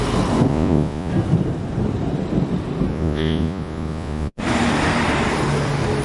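Road traffic on a wet street: buses, cars and a motorcycle driving past, with low engine rumble over a steady hiss. The sound breaks off for an instant about four seconds in.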